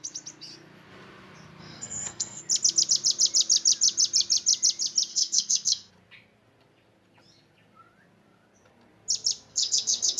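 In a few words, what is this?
tit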